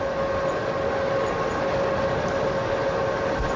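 Steady machine hum with a few constant tones over a low hiss, and a faint low thump near the end.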